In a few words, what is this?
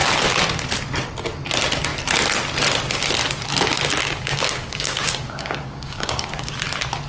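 plastic wrapper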